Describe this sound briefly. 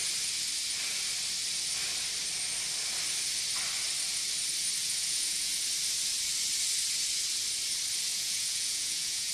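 Steady industrial machinery noise in a factory hall: a constant loud hiss with a thin high whine over it and faint hums coming and going underneath.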